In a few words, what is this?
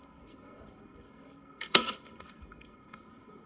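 spoon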